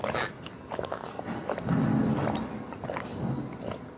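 Close-miked mouth sounds of a person drinking water from a cut-glass tumbler: small wet clicks and sips, with swallowing loudest about two seconds in.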